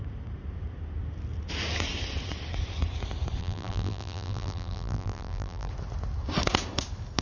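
Miniature firework fountain (Klasek DP1FR Rozpustilé Fontánky) hissing as it burns, starting suddenly about one and a half seconds in, with a run of loud, sharp crackling pops near the end.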